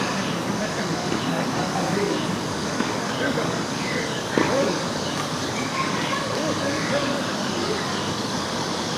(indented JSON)
{
  "title": "대한민국 서울특별시 서초구 양재동 126-1 - Yangjae Citizens Forest, Tennis Court, Magpie, Cicada",
  "date": "2019-08-07 14:03:00",
  "description": "Yangjae Citizens Forest, Tennis Court, Magpie, Cicada\n양재시민의숲, 테니스치는 사람들, 까치, 매미",
  "latitude": "37.47",
  "longitude": "127.04",
  "altitude": "24",
  "timezone": "Asia/Seoul"
}